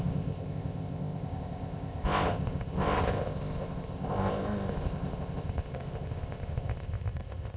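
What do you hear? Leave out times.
A Chevrolet Silverado's 6.2-litre naturally aspirated V8 running loud and being revved several times, the pitch rising and falling with each blip.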